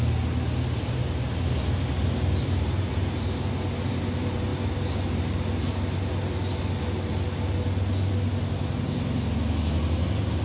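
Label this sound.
train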